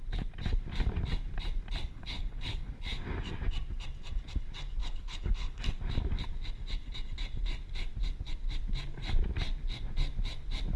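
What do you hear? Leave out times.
A knife blade scraping the scales off a trout in rapid, rhythmic strokes.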